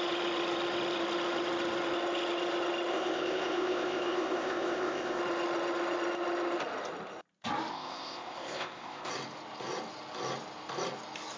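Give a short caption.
Metal lathe running with a steady hum, its cutting tool turning a small steel pin.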